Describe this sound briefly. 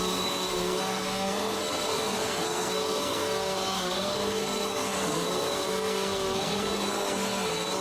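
Bagless upright vacuum cleaner running steadily while being pushed back and forth over carpet, its motor pitch wavering with the strokes.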